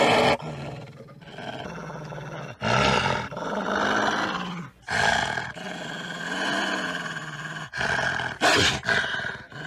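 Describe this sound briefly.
Wolf growling and snarling: a long run of rough growls broken by many short, sharp snarls.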